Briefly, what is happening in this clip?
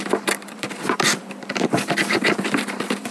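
Needle and thread drawn through fabric stretched taut in a wooden embroidery hoop, with hands rustling sequined tulle: irregular soft scratches, rustles and crinkles over a steady low hum.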